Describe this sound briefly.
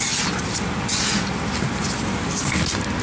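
Plastic spoon scooping and crushing a heap of powdered starch: a string of short, dry crunches and scrapes at irregular intervals.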